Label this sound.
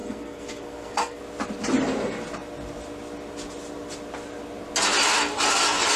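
water splashing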